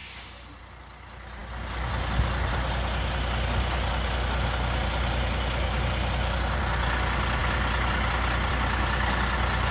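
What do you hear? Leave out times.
Heavy diesel trucks running past.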